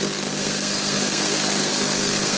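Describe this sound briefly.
3D-printed four-cylinder inline compressed-air engine running on 60 psi air and driving a 10x5 propeller.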